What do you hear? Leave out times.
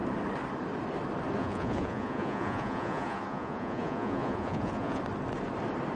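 A steady, bright rushing noise.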